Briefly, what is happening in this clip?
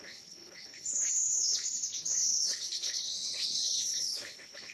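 Forest insects keep up a steady high-pitched drone with a fast pulsing chirr.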